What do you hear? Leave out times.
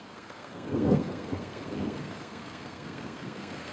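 Heavy rain falling steadily through a thunderstorm, with claps of thunder.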